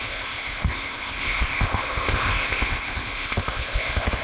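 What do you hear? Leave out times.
Wind buffeting the camera's microphone in irregular low gusts, over a steady rush of water along the hull of a slalom windsurf board sailing fast.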